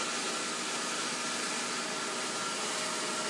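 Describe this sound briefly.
Wood sawdust making machine, a log crusher driven by a 110 kW electric motor, running: a loud, steady machine drone with a faint, even whine.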